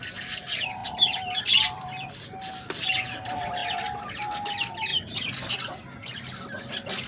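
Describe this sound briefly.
Birds chirping and calling: a busy run of quick high chirps with a string of short repeated lower notes.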